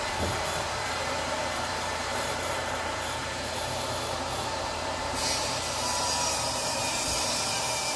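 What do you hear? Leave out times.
Table saw running steadily, a whirring hum with a rasping edge from the oak being cut.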